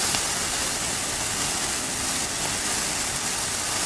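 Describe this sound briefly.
Small Comet Mini-Power-Vesuv ground fountains (Class 1 youth fireworks) spraying sparks.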